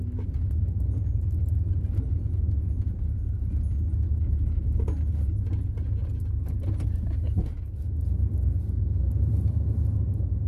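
Wind buffeting the microphone: a heavy, unsteady low rumble, with a few light clicks and rustles from the phone being handled.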